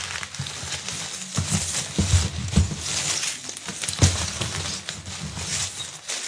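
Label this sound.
ivy stems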